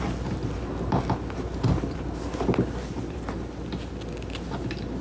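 Nearly silent room with a few faint soft clicks and rustles from a Siamese cat scuffling with its catnip toy on a rug.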